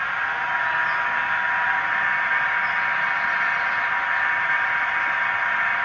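Recorded class 33 diesel locomotive sound (Sulzer eight-cylinder engine) played by a DCC sound decoder through the model's small speaker, the engine idling steadily with a constant hum and hiss and almost no bass.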